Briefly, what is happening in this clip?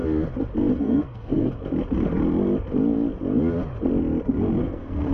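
Enduro motorcycle engine running and revving on and off under load.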